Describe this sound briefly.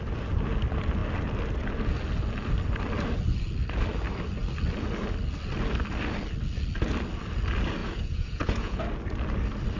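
Canyon Spectral AL 6.0 mountain bike rolling fast down a gravel trail: a steady rush of tyre noise over loose gravel mixed with wind on the microphone, heard from a handlebar-mounted camera.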